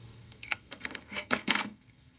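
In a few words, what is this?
ratchet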